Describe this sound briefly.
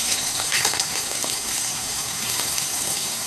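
Night ambience with a steady high-pitched insect chirring, and scattered sharp clicks and rustles of cloth and objects as a man handles and rummages in a cloth shoulder bag.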